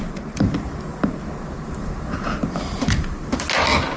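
A few light, sharp clicks and taps as a pen-style voltage tester's tip marks mounting holes through the pump's base onto a PVC board, with a quick cluster of clicks and handling rustle near the end.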